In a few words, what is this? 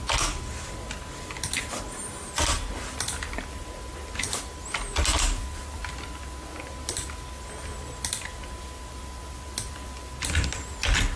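computer keyboard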